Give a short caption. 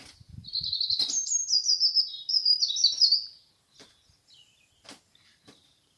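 Common nightingale singing.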